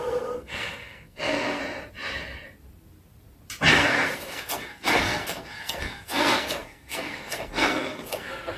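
A man breathing hard in quick, noisy gasps from the exertion of a set of Navy SEAL burpees. The breathing stops for about a second around two and a half seconds in.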